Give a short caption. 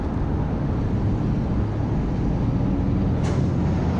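Wind rushing over a moving bicycle's camera microphone, mixed with road traffic.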